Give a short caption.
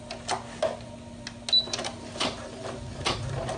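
Computerized embroidery machine running a placement stitch.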